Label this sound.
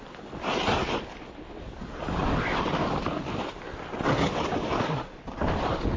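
skis on snow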